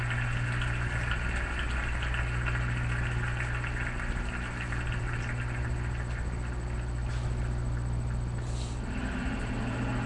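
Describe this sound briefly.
Arena crowd noise on a television broadcast, heard through the TV's speaker and a webcam microphone, over a steady low electrical hum.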